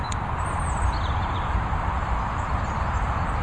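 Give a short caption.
Outdoor background: a steady rushing noise with a low rumble, and small birds chirping on and off in short high calls.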